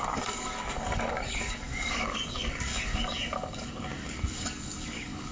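Corn kernels being scooped and sorted by hand on a metal tray, rattling and clicking against the metal, with a louder rush of kernels right at the start.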